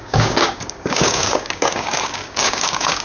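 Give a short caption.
Clear plastic parts bags crinkling and rustling as they are handled.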